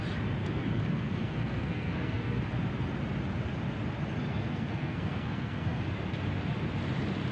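Steady outdoor traffic noise: an even rumble and hiss with no distinct events standing out.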